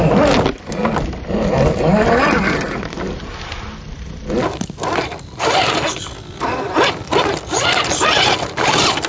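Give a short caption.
Axial SCX10 Deadbolt RC rock crawler's electric motor and geared drivetrain whining in irregular stop-and-start bursts as the truck crawls over rocks.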